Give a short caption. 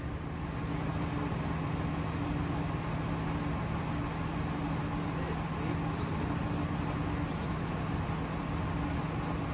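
Street traffic.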